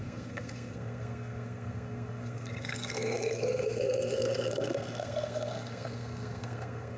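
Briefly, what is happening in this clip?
Green juice poured from a plastic jug into a narrow-necked glass bottle, faintly, the pitch of the pour rising as the bottle fills.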